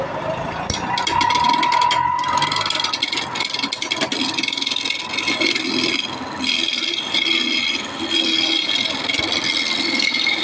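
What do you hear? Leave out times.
Wood lathe turning a squared wooden blank while a hand-held gouge cuts into it: continuous loud scraping and rattling chatter as the blank is roughed down from square to round.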